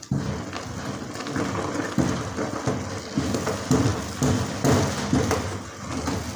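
Wooden stirring stick knocking and scraping in an aluminium pot as yam flour (elubo) is turned into thick amala dough, making irregular knocks and thuds about twice a second.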